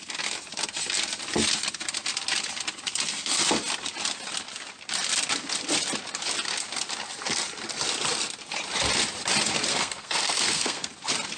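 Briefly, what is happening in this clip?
Plastic sheet crinkling and rustling in gloved hands, in irregular bursts, with a few dull knocks.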